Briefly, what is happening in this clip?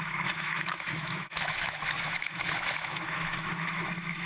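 Water rushing and splashing over a GoPro camera mounted on the tail of a longboard surfboard riding a wave: a loud, steady rushing noise with a low hum beneath it.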